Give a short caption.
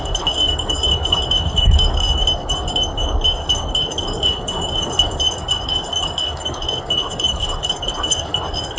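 Bicycle rolling over a leaf-covered dirt trail as it is towed by two dogs.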